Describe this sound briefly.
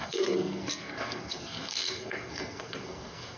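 A hand ratchet with a 13 mm socket and extension clicking in irregular runs as it works the rear mounting bolts of a CP3 injection pump on a 5.9 Cummins engine.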